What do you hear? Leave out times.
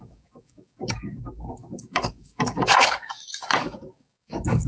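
Pink wax crayon rubbed back and forth on a sheet of paper on a tabletop, in short scratchy strokes with a couple of brief pauses.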